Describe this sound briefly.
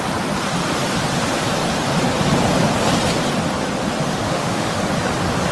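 Sea surf breaking and washing up the shore.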